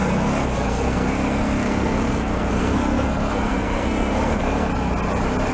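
ATV engine running steadily under way on a rough, rocky trail, with a constant mechanical drone and the noise of the ride over it.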